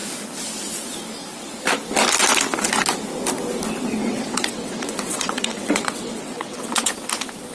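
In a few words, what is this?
plastic packet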